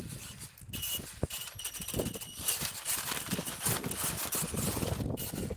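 Electric motor and gearbox of an Axial Deadbolt RC rock crawler whining in short spurts as it is driven, with a sharp click about a second in.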